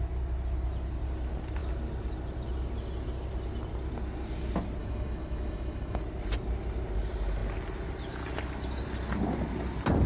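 Van's sliding side door running along its track and ending in a single loud bang about nine and a half seconds in, over a steady low rumble.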